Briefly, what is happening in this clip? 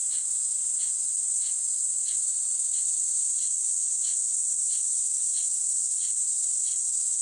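Steady, high-pitched shrill of insects.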